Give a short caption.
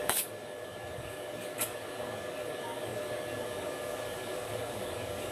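Stick (arc) welding on a steel tube frame: a steady buzzing hiss from the arc, broken by irregular sharp cracks.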